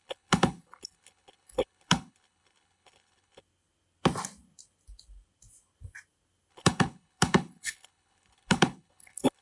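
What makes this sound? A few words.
laptop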